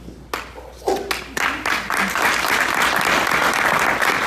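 Audience applause: many hands clapping, building about one and a half seconds in.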